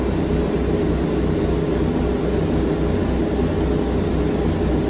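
Medicamat NeoGraft hair-transplant unit running: a steady mechanical hum from its pressure and vacuum pump, with a low throb about three to four times a second.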